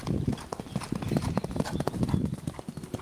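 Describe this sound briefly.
Ridden horse cantering on grass: a steady, continuous run of hoof beats thudding on the turf.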